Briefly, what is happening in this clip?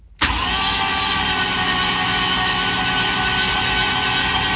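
Mercedes-Benz R107 500SL's M117 5.0 V8 being spun on its starter motor to build oil pressure.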